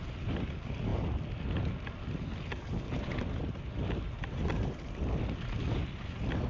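Wind buffeting a handlebar-mounted GoPro's microphone on a bicycle moving at speed, a loud steady rush. Light ticks are scattered through it as the tyres run over fallen leaves on the path.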